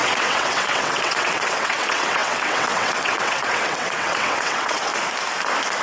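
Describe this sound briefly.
Audience applauding.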